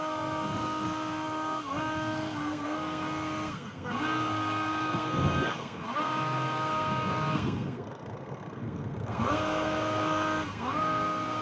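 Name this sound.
hedge trimmer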